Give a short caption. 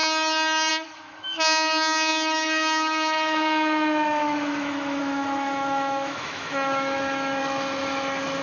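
Train horn sounding in about six long blasts with brief breaks.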